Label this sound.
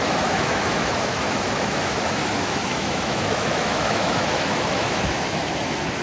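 stream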